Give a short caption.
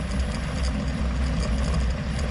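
Harley-Davidson Road Glide's V-twin engine running under way with wind and road noise.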